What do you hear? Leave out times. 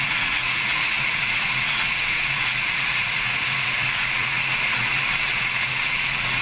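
Wind and road noise rushing over a hood-mounted camera on a Porsche Carrera S at track speed, with a steady low engine drone underneath.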